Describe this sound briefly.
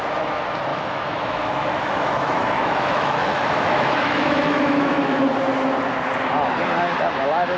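Road traffic passing on a busy multi-lane road.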